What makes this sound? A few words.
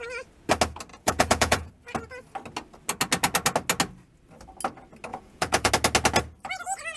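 power tool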